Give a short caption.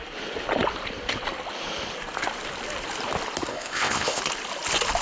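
Footsteps crunching and splashing along a shallow forest creek between snowbanks, over the steady rush of running water. Many short irregular crunches and splashes.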